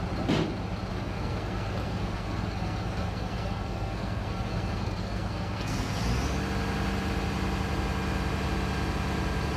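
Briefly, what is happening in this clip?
A heavy vehicle's engine running steadily.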